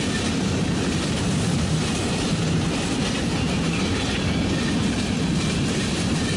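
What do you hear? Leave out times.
Freight train of tank cars, gondolas and coil cars rolling past: a steady rumble and clatter of steel wheels on the rails.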